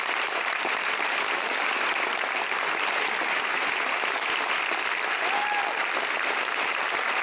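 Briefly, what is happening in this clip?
Concert hall audience applauding, breaking out at once and holding steady.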